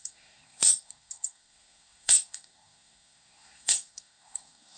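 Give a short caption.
Surgical scissors snipping through a pit bull puppy's ear along an ear-cropping clamp.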